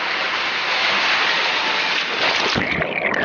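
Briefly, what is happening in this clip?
Steady rush of water and a rider sliding through an enclosed 1.2 m tube waterslide.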